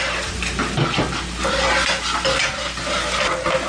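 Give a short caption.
Stainless-steel spatula and spoon scraping and clinking against two frying pans while egg and onion sizzle in hot oil.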